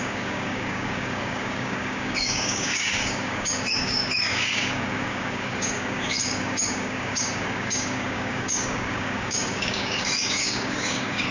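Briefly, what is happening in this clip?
Lovebirds chirping: short, high-pitched chirps that come in quick clusters, with a steady low hum underneath.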